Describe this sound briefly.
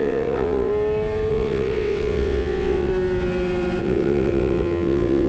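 Suzuki GSX-R600 inline-four engine at racing revs, heard from on board over wind rush.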